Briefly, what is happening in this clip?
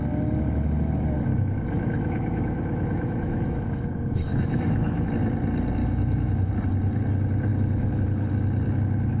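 Interior sound of a 2005 Mercedes-Benz O530 Citaro city bus under way, its inline-six OM906hLA diesel running steadily.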